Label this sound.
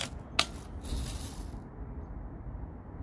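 BB gun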